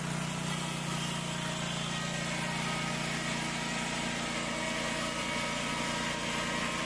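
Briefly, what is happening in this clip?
Portable horizontal band sawmill running steadily, its engine droning while the band blade rips lengthwise through a stack of slab boards on the final edging pass.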